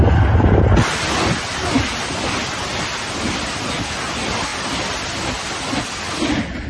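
TOS-1A thermobaric multiple rocket launcher firing a salvo. About a second in, a sudden loud rushing hiss of rocket motors launching starts, carries on steadily, and fades out near the end. A low rumble comes before it.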